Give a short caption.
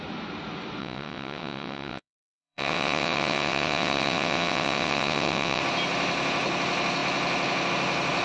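BharatBenz 2828CH truck's six-cylinder diesel engine running steadily.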